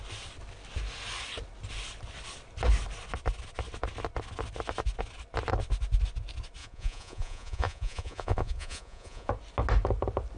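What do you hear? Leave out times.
Hand rubbing and sanding strokes on a metal gun part.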